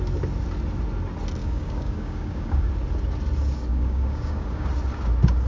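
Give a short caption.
A 2021 Ford Bronco's engine running at low speed as it crawls over rock, a steady low rumble with a few brief knocks.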